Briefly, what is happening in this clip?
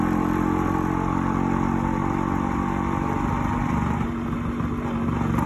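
Yamaha RX100 two-stroke single-cylinder engine under way.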